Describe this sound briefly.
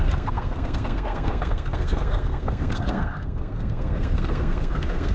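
A mountain bike rolling fast down a rocky dirt trail: the tyres crunch over dirt and stones, and the bike rattles with many quick clicks and knocks. Wind buffeting the helmet or chest camera's microphone makes a steady, heavy rumble underneath.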